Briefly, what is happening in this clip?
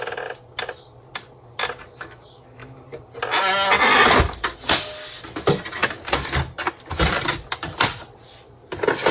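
Plastic clicks, knocks and scraping from an Epson L3150 printer's housing and parts being handled and fitted back together.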